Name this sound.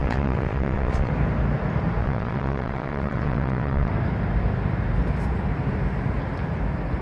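train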